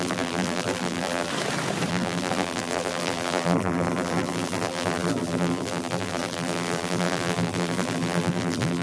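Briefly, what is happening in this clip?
Hail and rain pelting a flat roof.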